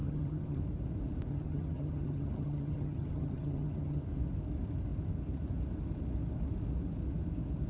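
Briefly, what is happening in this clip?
Steady low rumble of jet engines and rushing air heard inside the cabin of a Boeing 737 descending on approach with its flaps extended.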